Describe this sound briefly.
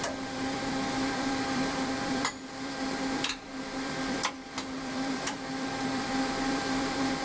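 Daewoo Puma 12L CNC lathe running.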